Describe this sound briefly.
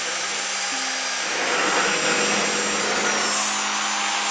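Typing on a computer keyboard: rapid clicking in short flurries.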